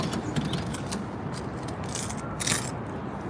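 Coins being fed into a vending machine's coin slot, clinking and rattling down through the coin mechanism as a string of sharp clicks, the loudest about two and a half seconds in.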